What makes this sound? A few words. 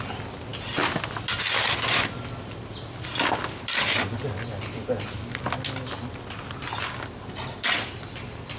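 hoe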